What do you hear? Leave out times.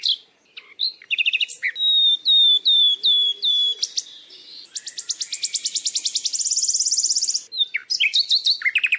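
Songbirds calling.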